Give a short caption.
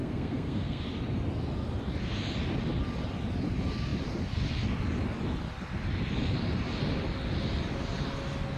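Cessna 152's four-cylinder Lycoming piston engine and propeller running at low taxi power, heard from outside the aircraft.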